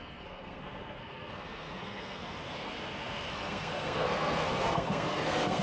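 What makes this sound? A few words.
electric train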